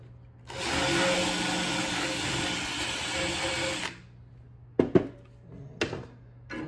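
Flux-core MIG welder laying a weld: a steady, loud hiss that starts abruptly and stops after about three and a half seconds. Two sharp knocks follow near the end.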